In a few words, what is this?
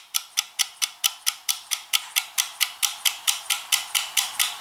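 kitchen timer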